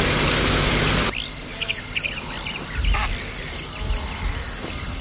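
Savanna field ambience. A steady high insect trill runs throughout. A broad rush of wind noise stops abruptly about a second in, leaving quieter air with faint scattered bird chirps.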